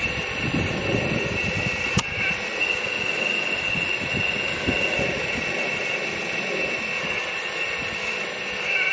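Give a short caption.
The hydraulic pump of a 4200XL scale RC excavator whines steadily as the boom, arm and bucket are worked, its high tones shifting in pitch as the load changes.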